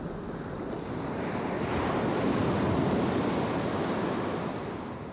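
Sea waves surging: a rush of surf that swells to a peak midway and then fades away.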